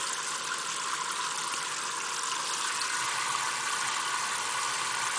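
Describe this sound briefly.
Kitchen faucet stream running steadily, splashing onto an African grey parrot and into a stainless steel sink as an even hiss.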